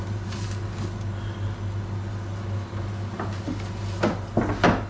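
Kitchen handling noise: a few sharp knocks and clatters in the second half, the last one loudest, over a steady low hum.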